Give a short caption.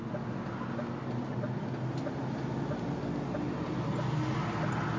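Truck engine running and tyre noise on the road, heard from inside the cab while driving, a steady low hum that swells a little now and then.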